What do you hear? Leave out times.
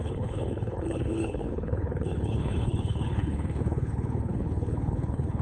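Modified Royal Enfield motorcycle engine running as the bike is ridden.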